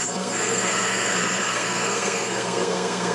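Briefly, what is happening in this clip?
Drill press running steadily, its twist drill cutting through a metal lathe-chuck backing plate: a constant motor hum with cutting noise over it.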